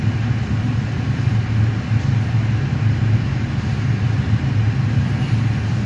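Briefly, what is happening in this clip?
A steady low mechanical hum.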